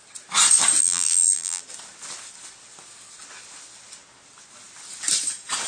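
A small Havanese dog pawing and scrabbling at bedding, heard as two loud spells of scratching and rustling, about half a second in and again near the end.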